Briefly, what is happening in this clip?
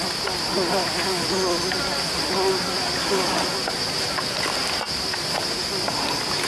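Steady, high-pitched drone of a forest insect chorus.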